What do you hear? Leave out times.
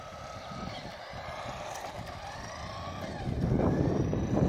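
The stock electric motor and drivetrain of a Nikko Dictator 4WD RC buggy whining, its pitch gliding up and down with the throttle as the buggy runs back up close.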